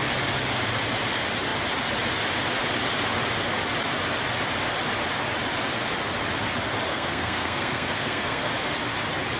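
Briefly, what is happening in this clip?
Heavy downpour.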